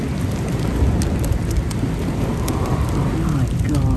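Land hermit crabs swarming a foil cracker packet: steady crackling with scattered sharp clicks as their shells and legs knock and scrape against coral rubble, shells and the crinkling foil.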